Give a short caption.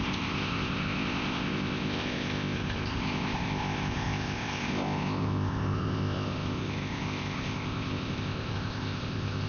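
Small gas-powered mini tiller (front-tine cultivator) engine running steadily while its tines churn through garden soil, with scattered short clicks over the engine note.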